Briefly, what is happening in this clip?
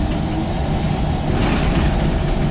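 Scania L94UB bus under way, heard from the rear seats: the rear-mounted nine-litre five-cylinder diesel running with a steady low rumble and engine note that drifts slightly in pitch, over road noise, with scattered knocks and rattles from the body and fittings.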